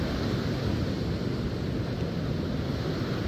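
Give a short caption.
Steady sea surf with wind rumbling on the microphone.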